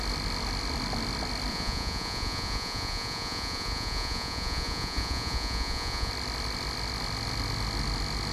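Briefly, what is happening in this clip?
Bosch EasyPump cordless mini compressor running steadily with a constant high whine as it pumps up a car tyre, the pressure standing at about 2 bar on its way to a 2.2 bar target.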